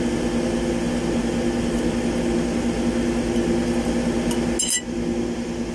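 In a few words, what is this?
fork and plate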